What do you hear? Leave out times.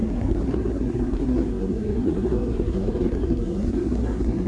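BMW S1000RR's inline-four engine under way, heard from the pillion seat.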